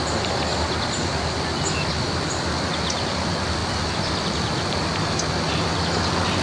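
Summer field ambience: a steady high insect drone with scattered faint bird chirps over a low steady hum.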